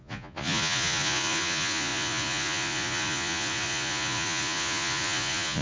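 Small cordless electric screwdriver running steadily at one speed for about five seconds, working at a stubborn old screw, after two short clicks just before it starts.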